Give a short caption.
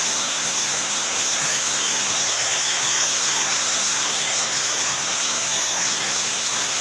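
Steady rain falling, an even hiss that holds without breaks.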